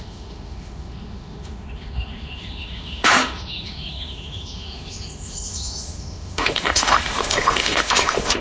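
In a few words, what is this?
concrete mixer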